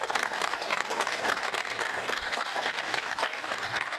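A crowd of people applauding, many hands clapping at once without a break.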